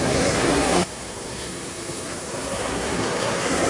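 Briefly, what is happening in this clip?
Ocean surf washing and breaking in the shallows, a steady rushing hiss.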